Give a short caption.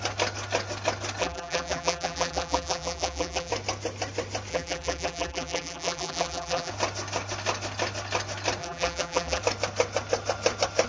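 Electric-motor-driven chaff cutter running, its flywheel blades chopping green fodder with a fast, even clacking over the steady low hum of the motor.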